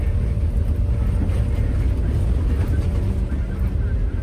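Engine and tyre noise inside the cabin of a Toyota four-wheel-drive on a rough dirt track: a loud, steady low rumble.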